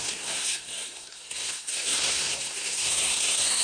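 Rustling and crinkling of packaging or craft material being handled, growing louder about three seconds in.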